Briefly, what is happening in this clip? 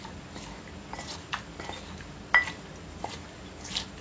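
Wooden pestle knocking in an earthenware mortar, bruising tomato and other som tam ingredients: irregular knocks and soft crunches.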